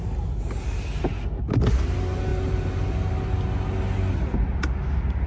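Rear power window of a 2022 Mercedes-Maybach being lowered: a sharp click about one and a half seconds in, then the window motor runs with a steady hum for about two and a half seconds and stops, followed by a smaller click.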